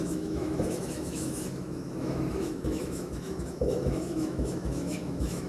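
Marker pen writing on a whiteboard: a run of short, faint scratchy strokes as letters are written, over a steady low hum.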